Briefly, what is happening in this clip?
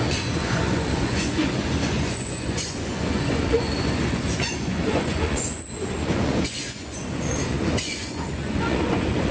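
Freight train of covered hopper cars rolling past, with a steady rumble of steel wheels on the rails. Short high-pitched wheel squeals come and go irregularly throughout.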